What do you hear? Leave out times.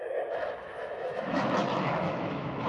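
Blue Angels twin-engine F/A-18 jet roaring as it pulls up into a steep climb.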